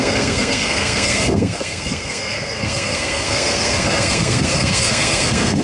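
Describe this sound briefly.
Narrow-gauge steam locomotive pulling away at low speed: a steady hiss of steam venting from its cylinders, with a few heavier exhaust beats.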